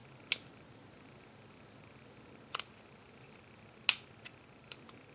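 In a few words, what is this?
pistol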